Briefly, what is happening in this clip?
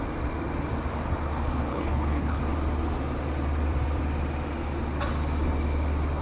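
Scania truck's diesel engine running at low revs while maneuvering a semi-trailer, its drone swelling and easing as the throttle changes. Short hisses of compressed air come several times.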